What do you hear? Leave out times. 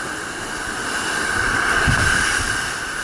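Ocean surf washing on a sand beach.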